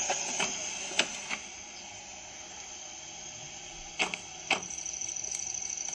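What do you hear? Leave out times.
Telephone call tone.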